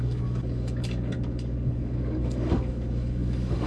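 Fishing boat's engine running steadily with a low hum, with a sharp click about two and a half seconds in.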